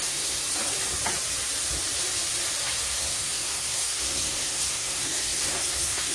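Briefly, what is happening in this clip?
Mushrooms frying in a pan, giving a steady sizzle.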